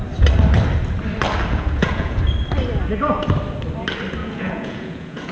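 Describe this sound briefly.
Badminton play in a large gymnasium: sharp, irregular racket strikes on shuttlecocks from this and neighbouring courts, with footfalls thudding on the wooden floor and indistinct players' voices in the hall.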